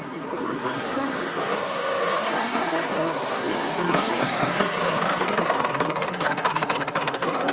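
Street traffic with a motor scooter passing close by, then a scooter engine running nearby with a fast, even putter.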